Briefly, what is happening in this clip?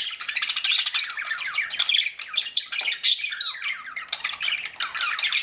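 A group of budgerigars chattering, a dense, unbroken stream of many quick overlapping chirps and warbles.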